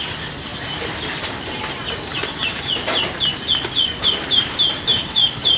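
Chick peeping: short, high-pitched, falling peeps, scattered at first and then repeating steadily at about three a second from about halfway through.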